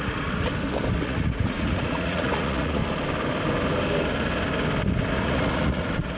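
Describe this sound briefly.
Land Rover Defender's engine labouring through deep muddy ruts, its revs rising and falling several times.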